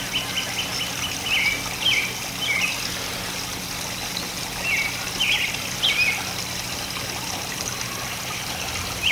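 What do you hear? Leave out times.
Garden statue fountain trickling steadily.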